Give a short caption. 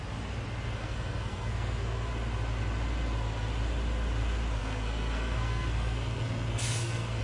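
Heavy diesel engines of earth-moving machinery running steadily under load.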